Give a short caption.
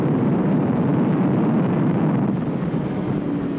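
Sport motorcycle engine at full race pace, its pitch climbing under hard acceleration and dropping away on braking and downshifts several times, over a dense rush of noise.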